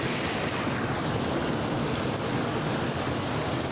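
Mountain stream rushing over rocks in a steady, continuous rush of white water.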